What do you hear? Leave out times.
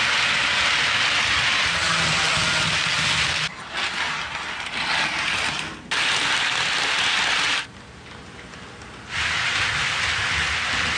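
HO-scale model trains running on track: a steady rolling hiss of wheels and motors, broken by a few abrupt changes.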